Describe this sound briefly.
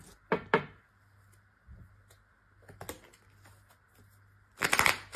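Tarot cards being handled and shuffled: a few short papery slaps and rustles.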